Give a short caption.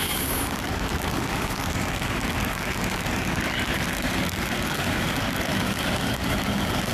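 Road traffic on wet tarmac: a steady hiss of tyres.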